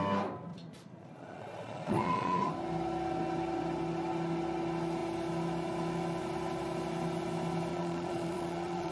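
CNC machine set running: a brief burst at the start, then the spindle motor spins up about two seconds in and settles into a steady whine, ready to cut acrylic with a 1.5 mm two-flute cutter.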